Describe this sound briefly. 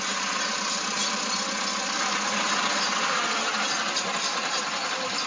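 Farm tractor's diesel engine running steadily under load as it drags a rear levelling blade through wet soil. It grows louder as the tractor passes close.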